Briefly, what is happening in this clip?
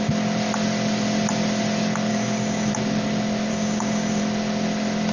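Computer mouse clicking.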